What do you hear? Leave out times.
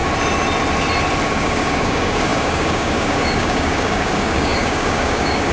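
Steady mechanical running noise from a wire-mesh weaving machine's motor, with a faint hum.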